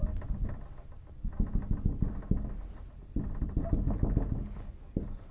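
Felt-tip dry-erase marker tapping against a whiteboard in quick runs of short dabs, drawing dashed lines. There are three bursts of tapping and one sharper knock near the end.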